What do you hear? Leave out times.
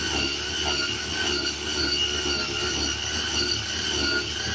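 Angle grinder running and grinding into a linden-wood slab: a steady, high-pitched whine with grinding noise as the disc cuts.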